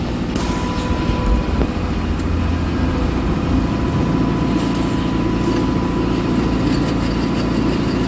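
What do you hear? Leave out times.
CMA Rapid Drill RD-32 CN CNC drilling machine running: a steady mechanical hum.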